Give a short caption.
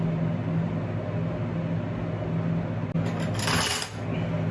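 Metal kitchen tongs lifting and dropping creamy linguine from a nonstick pan onto a plate.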